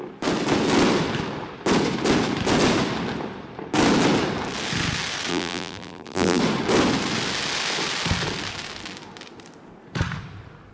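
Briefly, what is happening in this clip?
Aerial firework shells bursting in quick succession, sharp bangs one after another, each trailing off in a rolling echo.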